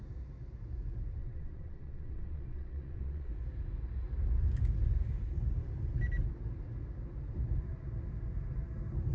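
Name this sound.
car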